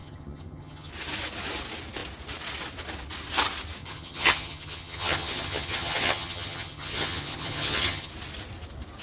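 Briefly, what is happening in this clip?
A plastic mailer bag and bubble wrap rustle and crinkle in waves as they are handled and unwrapped.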